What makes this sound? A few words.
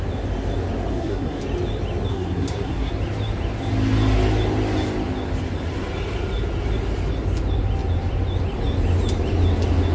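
rumble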